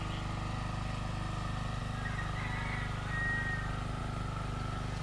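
A small engine idling steadily nearby: an even, unchanging low drone with a fine regular pulse.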